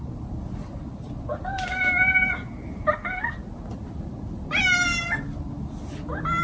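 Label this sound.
cat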